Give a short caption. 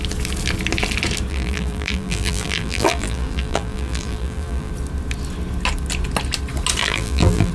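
Hands crushing and crumbling blocks of red-dyed gym chalk that are still wet with dye: irregular crunches and sharp cracks as the blocks break apart, with crumbs grinding on a plastic cutting board.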